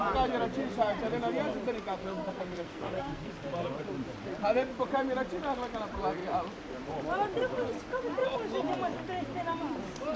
Crete, Samaria Gorge - hikers
hikers resting by a mountain stream